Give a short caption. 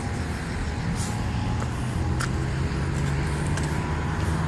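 Steady low drone of distant motor traffic, with a few footsteps scuffing on bare rock.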